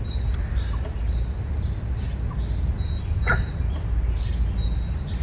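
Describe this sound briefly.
Chirping wildlife.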